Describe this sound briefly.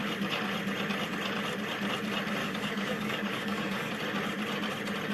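Rostock delta 3D printer printing at high speed: its stepper motors buzz and whine continuously, the sound shifting rapidly as the print head darts back and forth laying infill.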